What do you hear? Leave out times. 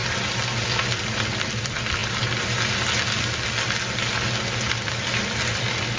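Smoked duck, onion and kimchi sizzling as they stir-fry in a hot frying pan, with a silicone spatula stirring and scraping through them.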